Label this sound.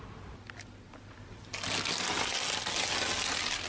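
plastic wrapping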